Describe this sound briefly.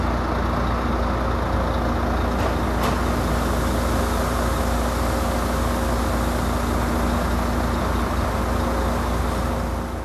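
Mercedes-Benz Actros truck's diesel engine running steadily at idle, an even low drone with a constant hum.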